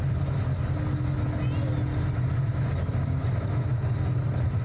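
Miniature ride-on train running steadily along its track, a loud, even, deep rumble with a faint steady hum above it.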